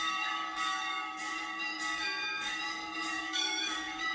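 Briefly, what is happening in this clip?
Temple bells rung without a break for aarti.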